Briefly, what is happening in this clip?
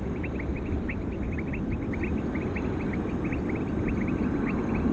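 Antonov An-225 Mriya's six D-18T turbofans, a steady distant rumble as the aircraft climbs away.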